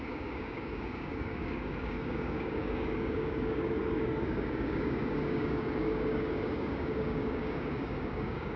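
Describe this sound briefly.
WAP-7 electric locomotive hauling an express train past at speed.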